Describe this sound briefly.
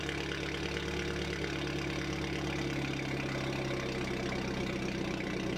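2015 BMW 228i's N20 turbocharged four-cylinder engine idling steadily through a catless downpipe, resonator delete and M235i M Performance exhaust, a deep, even note at the tailpipes.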